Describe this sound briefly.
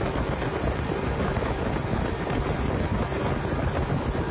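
Motorcycle engine running hard at steady revs as the bike skims across open water, with wind noise over the microphone.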